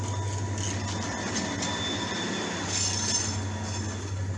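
Diesel locomotives passing close by at low speed, their engines giving a heavy, steady throb. From about two and a half seconds in, the wheels add a high squeal against the rails.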